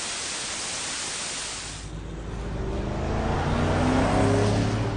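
A static-like hiss for about two seconds, then a car engine revving up, growing louder and cut off suddenly at the end.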